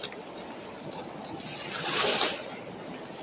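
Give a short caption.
Gloved hands handling and pulling apart Korean pine cones: faint rustling and crackling of cone scales and dry needles.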